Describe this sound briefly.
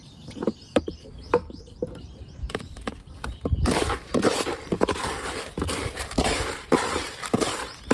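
Akadama bonsai soil granules poured from a scoop into a plastic tub.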